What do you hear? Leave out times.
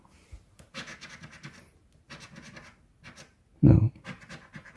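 A coin scratching the coating off a scratch-off lottery ticket.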